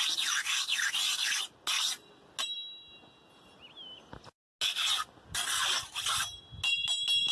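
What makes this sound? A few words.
machete sharpening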